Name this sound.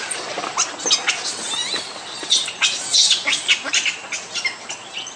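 monkey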